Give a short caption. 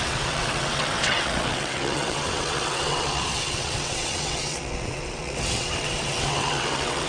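Pressure washer running steadily, its high-pressure water jet hissing and spattering against a sheet-metal tractor panel. The jet is blasting loosened rust and paint off the panel after electrolysis rust removal.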